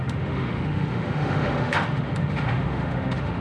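Steady low background hum with a few light clicks from wires and wire-stripping pliers being handled; the clearest click comes a little past one and a half seconds in.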